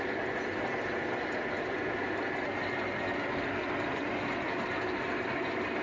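An engine running steadily at a constant speed, with no change in pitch or level.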